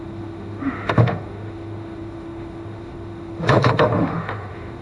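Knocks and rattles from a landing net and a freshly caught bass being handled in a small boat, in two short bursts: a brief one about a second in, a louder one just before the four-second mark. A steady hum runs underneath.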